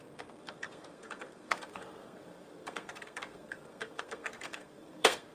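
Typing on a computer keyboard: short runs of key clicks, with one louder keystroke about five seconds in.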